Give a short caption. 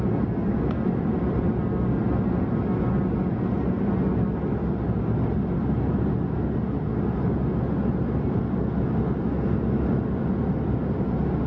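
Airliner on takeoff: engines and rushing air making a steady, loud low rumble, with faint thin tones above it.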